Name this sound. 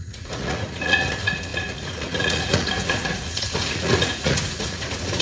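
frying food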